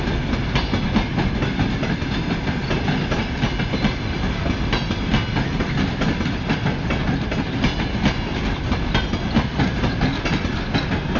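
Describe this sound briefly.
Passenger coaches of a departing train rolling past, their wheels clicking over rail joints in a steady run of clicks over a low rumble.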